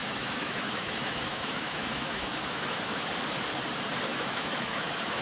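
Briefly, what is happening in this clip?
Small waterfall in a mountain stream pouring over mossy rocks into a pool: a steady rush of falling and splashing water.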